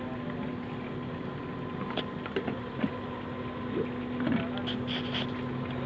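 A steady motor hum, with a few light clinks about halfway through and again near the end.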